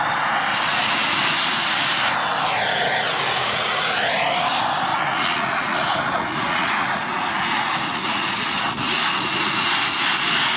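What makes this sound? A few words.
gas torch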